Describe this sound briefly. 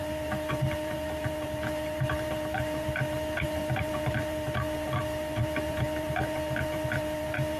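Computer mouse scroll wheel clicking irregularly, in quick runs of a few clicks, over a steady electrical hum.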